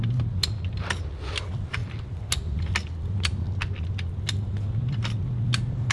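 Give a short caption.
A ratcheting log jack being pumped by hand: a quick, irregular run of metal clicks and clacks as its pins step up into the holes of the rail while it lifts and rolls a heavy log. A steady low hum runs underneath.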